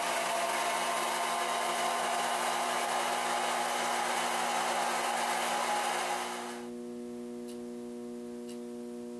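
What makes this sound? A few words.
hair dryer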